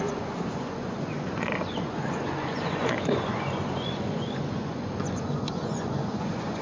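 Steel spoon scraping and knocking in a crucible of molten brass while skimming off dross, with one sharp knock about halfway through. Behind it, the faint steady hiss of the gas-fired furnace and a few faint bird chirps.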